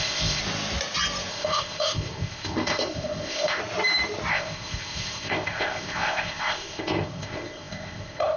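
Ladle stirring boiled vegetables and their cooking water into a kadai of hot oil tempering, scraping and knocking against the pan over a steady sizzle.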